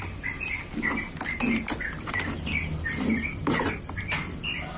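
Small birds chirping in short, repeated calls, with a few sharp clicks and a faint low hum underneath.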